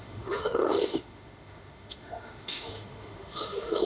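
A man slurping broth off a spoon: a loud slurp about half a second in, then shorter slurps near three seconds and near the end.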